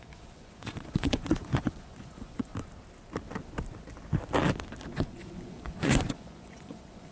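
A prairie dog gnawing at and tearing strips off the green husk of a whole ear of corn: irregular crunches and rustles in scattered bursts.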